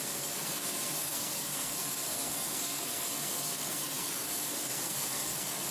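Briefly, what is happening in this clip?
Steady industrial noise of a copper-rod continuous casting machine running: an even roar with a few faint steady hums.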